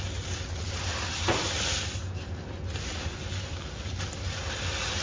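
Wet, soapy powder paste being squished and stirred by hand, with a crackling fizz that swells twice, and a small knock about one and a half seconds in.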